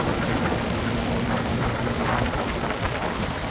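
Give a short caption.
Motorbike taxi riding through city traffic: its engine running and rising in pitch a few times as it speeds up, over a steady rush of road and traffic noise.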